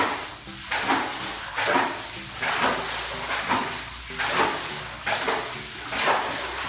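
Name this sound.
splashing water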